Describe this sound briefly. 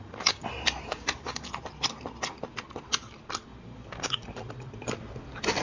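Close-miked eating sounds: sucking and slurping marrow out of braised bone pieces.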